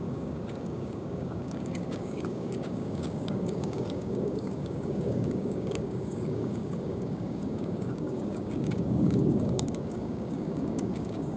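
Cats crunching dry kibble, scattered small sharp crunches, over a louder steady low rumble that swells about five and a half, nine and a half and eleven and a half seconds in.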